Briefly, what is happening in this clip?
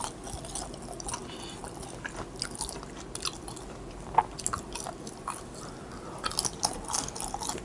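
A person chewing soft, chewy mozzarella-filled rice cakes (cheese tteok): a steady run of short, irregular mouth clicks and smacks.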